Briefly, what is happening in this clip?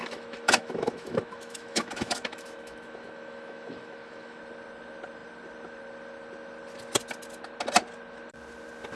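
Scattered clicks and light knocks from a circuit board, small parts and a soldering iron being handled on a wooden desk during soldering, in a few short clusters. A steady electrical hum runs underneath.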